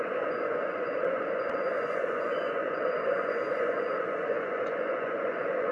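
Steady static hiss from a Kenwood TS-450S HF transceiver receiving single sideband (USB), heard through the narrow voice passband of the receiver between air traffic control transmissions. A single click comes near the end.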